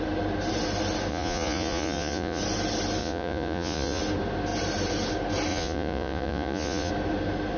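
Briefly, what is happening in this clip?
Gravity-feed airbrush spraying paint: a hiss of air and paint that stops and starts as the trigger is let off.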